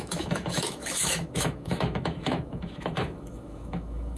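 Metal Denali canning lid being set onto the rim of a glass pint jar and handled with a screw ring: a quick run of small metal-on-glass clicks and taps, thinning out about three seconds in.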